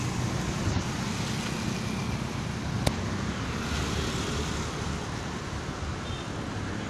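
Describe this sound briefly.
Road traffic running steadily.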